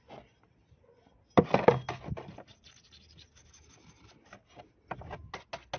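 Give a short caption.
A small bristle brush scrubbing the aluminium body of a GM12F carburettor soaked in extraction petrol, in short, irregular scratchy strokes, as the carburettor is washed clean.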